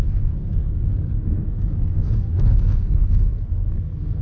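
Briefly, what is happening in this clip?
Car cabin road and engine noise while driving: a steady low rumble with a few brief clicks, heard from inside the car.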